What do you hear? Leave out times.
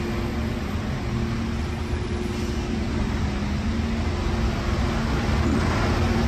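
City street traffic.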